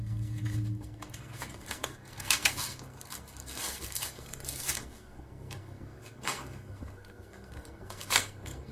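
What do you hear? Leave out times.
Trading-card pack wrappers crinkling and tearing as packs of baseball cards are ripped open.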